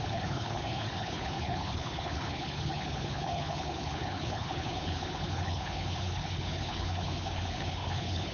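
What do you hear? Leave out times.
Sand-dredger pump engine running steadily with a low drone, over the rush of a water jet and wet sand slurry being sucked up the suction pipe.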